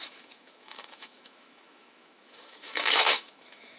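Handling noise of protective pads and their packaging: faint rustles, then one loud, short rustling scrape about three seconds in.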